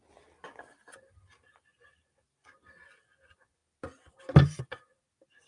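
Handling noise close to the microphone: faint rustles and light taps, with one loud knock about four seconds in, as a small rocket glider model is handled and the webcam is bumped.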